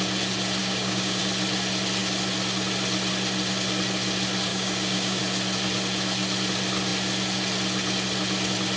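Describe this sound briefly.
Metal lathe running at a steady speed, its motor and gearing giving a steady hum.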